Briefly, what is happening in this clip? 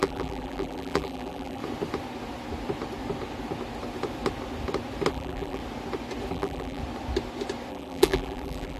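A steady mechanical hum, with small scattered clicks and creaks from a screw being turned by hand with a screwdriver into a hollow plastic housing.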